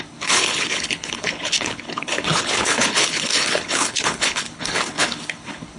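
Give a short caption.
Clear plastic bag crinkling and rustling as a tripod is handled and pulled out of it, with irregular sharp crackles throughout.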